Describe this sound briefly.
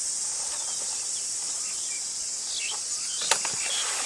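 Steady high-pitched drone of insects, with faint bird chirps and a few sharp clicks.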